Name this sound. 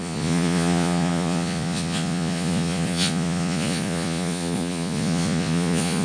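vehicle engine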